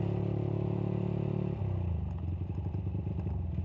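Suzuki Satria F150 single-cylinder engine, bored out to 200cc, running at steady low revs, then dropping in pitch about two seconds in to an uneven low putter as the throttle comes off.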